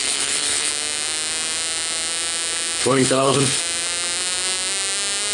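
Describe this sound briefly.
Honda CBR125R performance-pack ignition firing a spark plug on a test rig: a steady electric buzz that climbs slowly in pitch as the firing rate is wound up from about 8,000 RPM.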